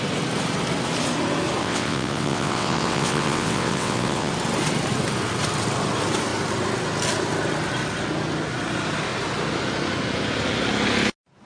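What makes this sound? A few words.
background noise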